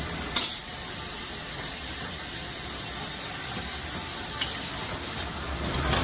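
Steady hum and hiss of boot-factory machinery, with a short sharp clack about half a second in; the noise grows louder near the end.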